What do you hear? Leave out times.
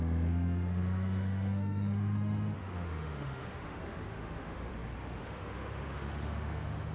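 Road vehicle engines running: a low engine drone that rises a little in pitch.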